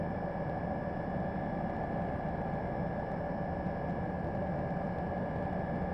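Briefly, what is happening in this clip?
Cabin noise of a BO 105 helicopter in flight: the twin turboshaft engines' steady high whine over a constant rush of rotor and airflow noise, unchanging throughout.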